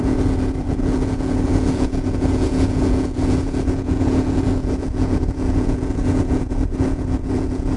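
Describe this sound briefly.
Bass boat's outboard motor running under way.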